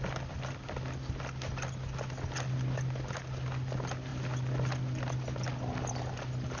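Paint mare trotting on the soft dirt of a round pen: a continuous run of muffled hoofbeats, over a steady low hum.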